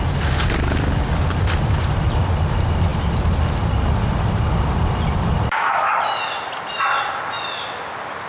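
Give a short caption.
A songbird in the background singing short whistled notes repeated three or four at a time, with a few sharp taps.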